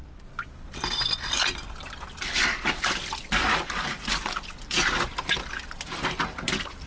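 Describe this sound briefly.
Wet muck and water being worked by hand in a privy pit: irregular squelches, drips and splashes.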